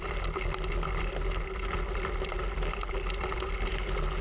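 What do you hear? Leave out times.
Bicycle rolling along a gravel carriage road, heard from a handlebar-mounted camera.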